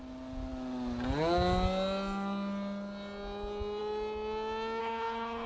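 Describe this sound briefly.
Radio-controlled model airplane's engine in flight.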